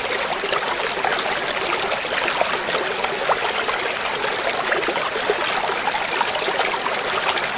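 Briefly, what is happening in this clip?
Steady sound of running water, an even trickling rush that does not change throughout.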